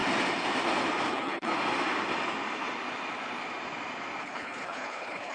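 Freight train of open goods wagons rolling past: steady wheel-on-rail noise that fades gradually.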